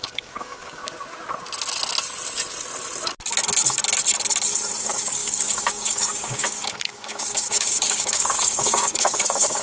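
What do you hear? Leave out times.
Coconut cream frying down into latik in a pan: the curds bubble and sizzle in the coconut oil they have rendered out, with a steady hiss and many small crackles, while a spoon stirs through them.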